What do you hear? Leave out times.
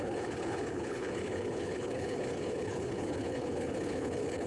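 Homemade furnace running after lighting, its salvaged washer-dryer blower forcing air into the fire with a steady, loud whir and roar.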